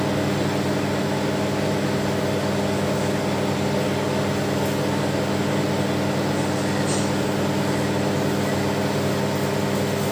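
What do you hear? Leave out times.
IFB convection microwave oven running on its microwave-plus-grill setting: a steady electrical hum with a whir.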